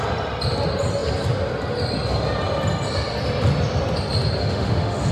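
Basketball game sounds in a large gym: a ball bouncing on the hardwood court, sneakers giving short high squeaks, and distant voices echoing around the hall.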